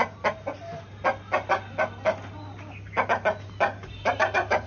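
Chicken clucking: a run of short, quick clucks, several a second, in little clusters.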